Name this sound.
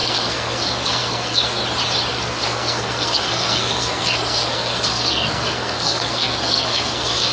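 birds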